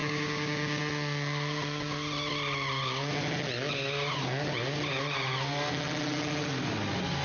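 Sport motorcycle engine held at steady high revs during a burnout, the rear tyre spinning on the tarmac. The revs dip and surge several times in the middle, then hold steady again.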